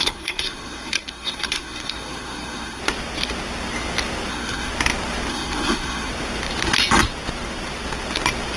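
Scattered light clicks and knocks from hands handling hard parts, with the loudest cluster about six and a half seconds in.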